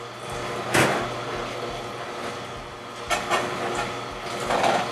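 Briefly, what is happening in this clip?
Super Angel twin-gear juicer running: a steady hum from its motor and cooling fan as the gears turn slowly, with irregular short crunches and knocks as orange pieces are pressed down the chute into the gears with a wooden pusher.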